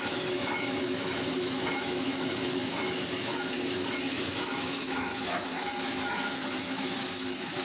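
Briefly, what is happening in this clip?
Motor-driven coffee wet-processing machinery running steadily, a constant machine hum under a loud rushing noise like flowing water.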